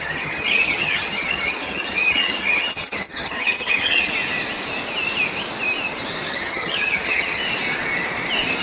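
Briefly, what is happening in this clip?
European goldfinches twittering and chirping: a busy, continuous run of short high calls over a steady background hiss.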